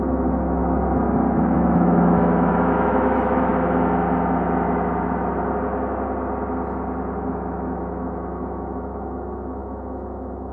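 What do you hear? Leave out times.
36-inch Metatron gong played in a continuous soft roll with a fleece-headed Olli Hess moveline mallet on a flexible shaft. The sound swells slowly.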